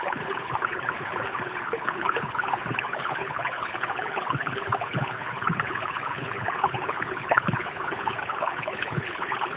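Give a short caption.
Shallow forest brook running over stones: a steady, faint trickle full of small gurgles and splashes.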